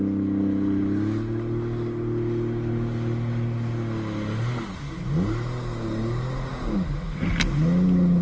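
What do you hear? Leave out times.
Jet ski engine revving up and dropping back again and again as the rider throttles through the slalom turns.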